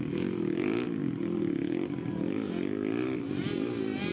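Motocross dirt bike engine revving, its pitch rising and falling again and again as the rider works the throttle to drive through deep mud.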